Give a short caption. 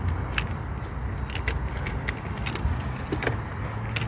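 Pliers working a spring hose clamp on a coolant hose.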